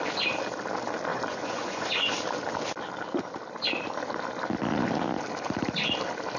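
A pot of tomato stew with green bananas bubbling on the fire, with irregular pops from bursting bubbles that thicken a little past the middle. A short, high, falling chirp repeats about every two seconds over it.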